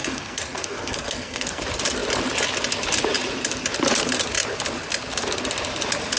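A mountain bike rolling over a rough dirt trail, its parts rattling and clicking irregularly over the bumps.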